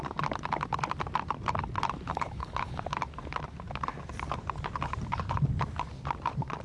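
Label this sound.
horse hooves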